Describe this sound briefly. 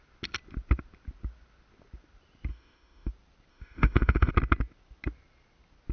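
Dry branches and tall dry grass rustling and crackling against clothing and a body-worn camera as someone pushes through dense scrub. It comes in uneven bursts with sharp snaps and twig clicks, and low rubbing rumbles on the microphone.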